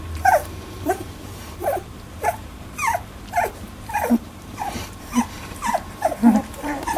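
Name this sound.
puppy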